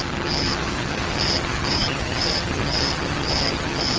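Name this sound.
insect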